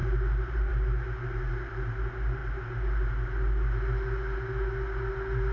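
Steady travel noise of fast movement through a rail tunnel: a deep rumble and hiss with one steady mid-pitched whine.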